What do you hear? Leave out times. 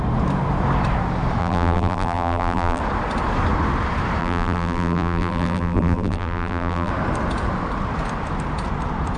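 Street traffic heard from a moving bicycle, with wind rumbling on the action camera's microphone.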